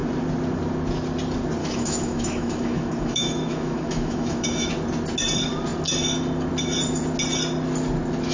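Forks clinking and scraping against plates at the meal table, several sharp clinks spread through, over a steady low hum.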